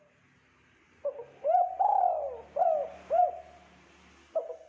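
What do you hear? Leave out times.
Spotted dove cooing.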